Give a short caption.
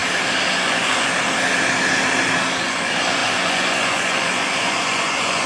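Heat gun switched on.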